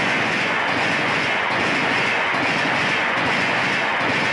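Duronto Express passenger coaches running past close by at full speed: a loud, steady rush of wheel-on-rail and air noise.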